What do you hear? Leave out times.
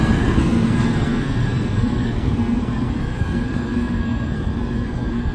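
TEP70BS diesel locomotive approaching and passing close by, its engine running with a steady high whine on top.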